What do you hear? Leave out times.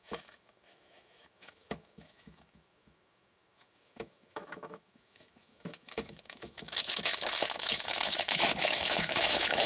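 Soft taps and clicks of trading cards and a rigid plastic top loader being handled.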